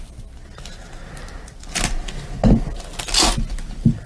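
Foil wrapper of a trading-card pack torn open by hand. It is quiet at first, then come a few short rips and crinkles in the second half. The longest and highest rip comes about three and a half seconds in, with a dull knock just before it.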